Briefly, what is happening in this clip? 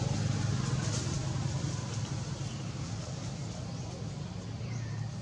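A motor vehicle's engine giving a steady low hum that slowly fades away.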